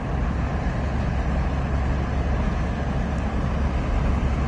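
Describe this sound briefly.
Passing bulk cargo ship with deck cranes.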